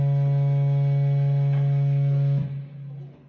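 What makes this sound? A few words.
electronic tone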